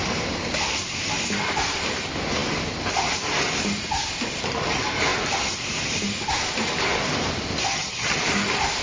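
Full-electric 4-cavity PET blow moulding machine running its production cycle: a steady hiss of compressed air under the clatter of the mechanisms, with short blasts and clicks recurring about every two and a half seconds.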